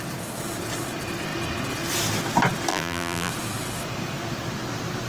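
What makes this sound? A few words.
click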